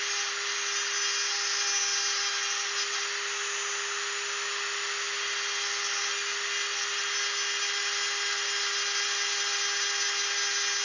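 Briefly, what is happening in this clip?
Dremel rotary tool with a fine pointed bit running at a steady speed with a steady whine, grinding through the paint and outer layer of a painted artificial duck head.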